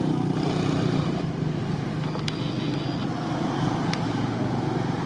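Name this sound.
motor vehicle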